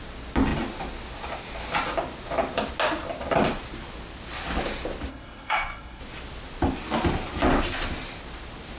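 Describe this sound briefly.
About ten irregular knocks and thumps of a boxed block of homemade soap against a wooden cutting board as it is worked loose from its mold.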